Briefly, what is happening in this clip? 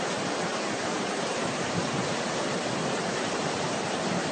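Fast-flowing floodwater rushing in a swollen river: a steady, constant noise.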